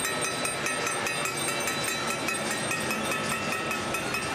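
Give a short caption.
Many people across neighbouring rooftops clapping and clanging metal, a dense, unbroken din of claps and clanks with ringing metallic tones held above it.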